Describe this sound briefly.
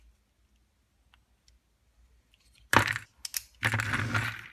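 Small clicks and knocks of hand tools and a plastic-and-metal DeWalt folding utility knife being handled on a cutting mat during disassembly.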